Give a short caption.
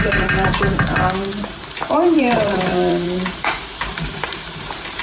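Wooden spoon stirring and scraping minced aromatics frying in a stainless steel skillet: a light sizzle with many small taps and scrapes of the spoon on the pan.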